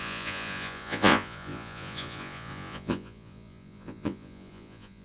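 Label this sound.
torch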